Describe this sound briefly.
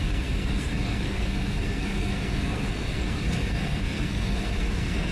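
Steady cabin noise inside an Airbus A320 airliner during descent: engine hum and airflow rush, with a faint steady tone over it.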